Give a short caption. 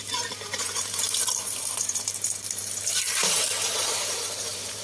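Beaten duck egg with chopped cha-om leaves frying in oil in a metal pan.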